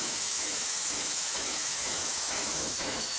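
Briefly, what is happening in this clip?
Steam from a steam-powered crane hissing steadily, with a faint regular beat underneath.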